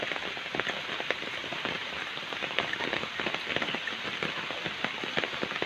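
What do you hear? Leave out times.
Steady rain falling on wet ground and potted plants: a dense hiss of many small drop hits, even throughout.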